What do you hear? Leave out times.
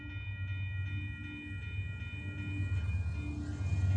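Grade-crossing warning bell ringing in a steady repeating pattern while a Norfolk Southern freight train, led by an AC44C6M locomotive, approaches.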